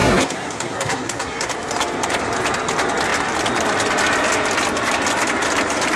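Military jet roaring past overhead, cut off abruptly under half a second in. Then a quieter steady noise with many scattered crackles.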